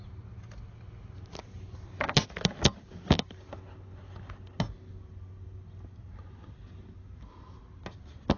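Handling noise from a hand-held phone camera: a quick run of sharp knocks and clicks about two to three and a half seconds in, then single knocks around five and eight and a half seconds. A steady low hum runs underneath.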